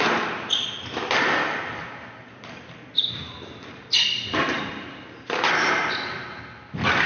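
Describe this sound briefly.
A long squash rally on a glass court.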